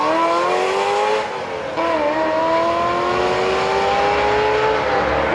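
A Ferrari 348's V8 and a second sports car accelerating flat out from a launch, engine notes climbing in pitch through the gears. There is a brief drop at an upshift about one and a half to two seconds in, a long climb, and another upshift near the end.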